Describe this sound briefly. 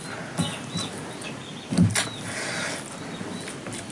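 Fingers squishing and mixing rice with pickle on a steel plate, with a few soft clicks and taps.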